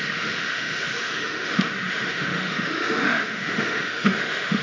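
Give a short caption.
Husqvarna FX 350's single-cylinder four-stroke engine being ridden off-road, its revs rising and falling continuously, with scattered sharp knocks.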